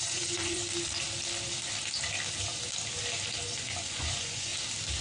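Garlic cloves and whole spices sizzling in hot oil in a non-stick kadhai, with scattered small pops, as a spatula stirs them around the pan.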